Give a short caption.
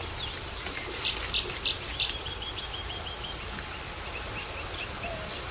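Wild birds calling.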